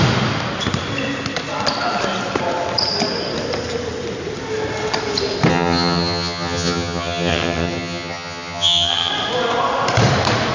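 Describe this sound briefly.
Indoor futsal in a large echoing hall: the ball is kicked and bounces off the court a few times, sneakers give short high squeaks on the floor, and players call out to each other.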